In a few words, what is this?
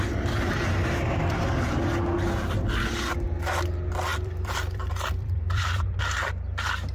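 plastering float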